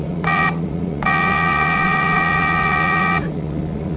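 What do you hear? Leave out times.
Battery sound module of a diecast Rolls-Royce Dawn scale model playing its horn through a small speaker: several short beeps in pairs.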